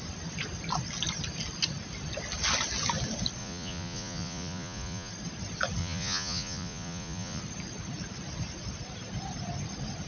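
Steady, unbroken high-pitched drone of insects such as crickets, with a few faint clicks and rustles around two and a half and five and a half seconds in.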